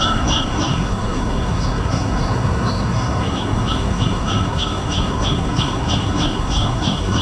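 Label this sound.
bird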